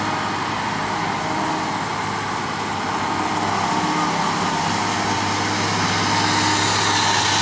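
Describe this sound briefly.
Caterpillar M318C wheeled excavator's diesel engine running steadily as the machine digs and swings a loaded bucket.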